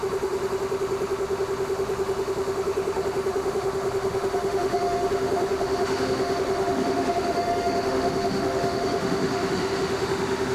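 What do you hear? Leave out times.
Level-crossing warning bell ringing continuously, a steady rapid ringing, while the crossing is closed for a train.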